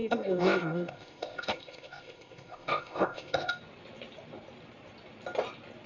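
Metal spoon scraping and clinking against a cooking pot as food is stirred, in irregular strokes with gaps, over a low frying sizzle.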